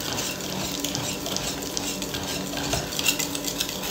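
Small wire whisk stirring thick yogurt and cream with spices in a glass bowl: faint, quick scraping and clicking of the wires against the glass.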